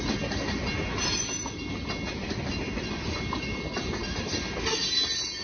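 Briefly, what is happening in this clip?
Freight train of tank cars rolling past close by: a steady rumble and clatter of steel wheels on the rails.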